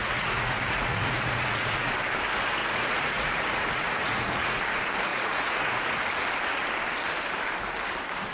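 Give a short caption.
Audience applauding.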